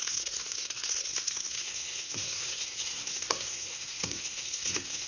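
Hot ghee with fried cashews and raisins poured into a pot of thick rice-milk payasam, sizzling with a steady hiss. A steel spoon then stirs it, knocking against the pot a few times in the second half.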